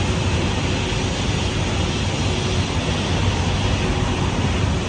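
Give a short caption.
Ship lift's drive machinery running steadily as it raises the water-filled trough: an even mechanical rushing noise with a faint steady hum.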